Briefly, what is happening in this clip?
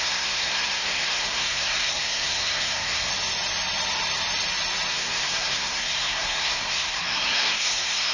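Large band sawmill ripping a keruing timber beam: a steady hissing cut of the blade through the wood over the hum of the mill's motor.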